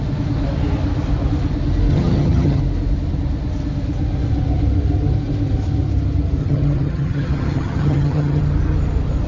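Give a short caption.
Volvo B7RLE single-decker bus's six-cylinder diesel engine running, heard from the rear of the passenger cabin: a deep, steady rumble whose pitch rises and falls as the bus pulls and eases off, with a few short knocks from the body.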